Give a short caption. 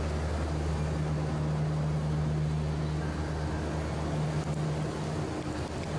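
Steady low drone of heavy workshop machinery with a strong low hum.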